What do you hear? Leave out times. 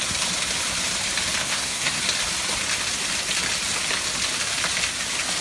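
Thin mountain waterfall pouring down a rock face and splashing onto stones and a shallow pool below: a steady, even hiss of falling water.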